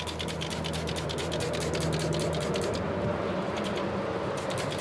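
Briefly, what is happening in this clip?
Cloth wiping and rubbing across a car's vinyl dashboard: a steady, scratchy rubbing made of many fine rapid ticks. A low hum comes and goes underneath.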